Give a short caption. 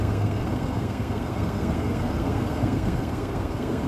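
2011 Yamaha G29 golf cart driving along, its motor running steadily, with tyres crunching on gravel and the cart rattling over bumps through roughly the first two thirds.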